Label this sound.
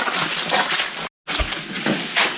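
footsteps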